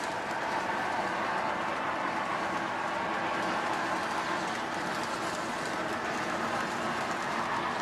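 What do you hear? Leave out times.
Three-rail model freight train rolling past, its cars' metal wheels running on the track in a steady rolling noise with a faint steady whine over it.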